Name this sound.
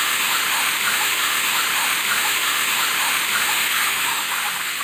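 running water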